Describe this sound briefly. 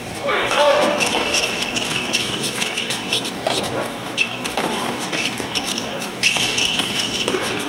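A faint tennis point on an indoor hard court.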